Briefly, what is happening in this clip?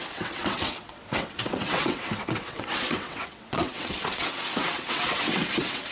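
A cycling helmet in a clear plastic bag being pulled out of a cardboard box: the plastic crinkles and rustles and the cardboard scrapes.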